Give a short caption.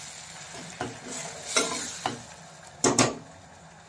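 Steel spoon stirring and scraping onion and tomato paste around a stainless steel pan over a gentle sizzle, the masala cooking on low heat.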